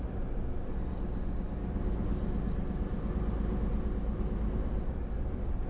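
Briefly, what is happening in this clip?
Diesel engine of a Hino heavy truck running steadily, a low drone with road noise heard from inside the cab.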